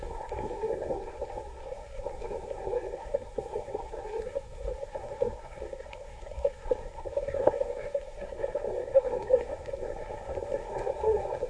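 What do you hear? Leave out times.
Muffled, steady water noise picked up by a camera held underwater.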